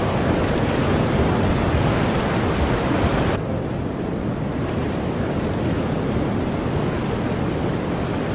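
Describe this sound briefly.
Ocean surf: waves breaking and washing in as a steady rush.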